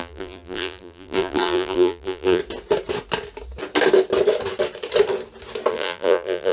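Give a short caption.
Thin PET plastic bottles being cut with a knife and scissors and handled: irregular crackling, scratching and clicking of the plastic, with sharp knocks of bottles set down on the workbench.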